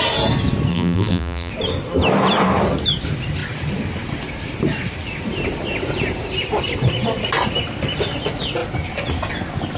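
Chickens clucking, with a sharp knock at the very start and another about seven and a half seconds in.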